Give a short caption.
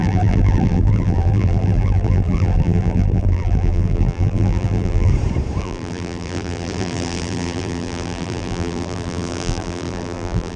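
Ocean surf breaking and washing over jetty rocks, with wind buffeting the microphone.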